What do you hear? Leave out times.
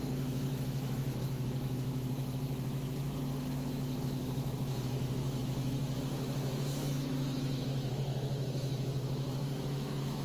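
Stand-on commercial lawn mower's engine running steadily at constant speed while the mower is driven along.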